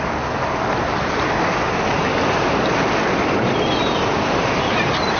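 Steady rushing noise, like wind or distant surf, slowly growing louder, with a few faint high chirps around the middle.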